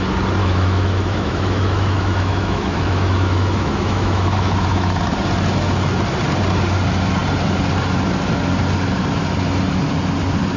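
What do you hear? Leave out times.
Kubota rice combine harvester's diesel engine running steadily as it cuts rice, a loud, constant low drone.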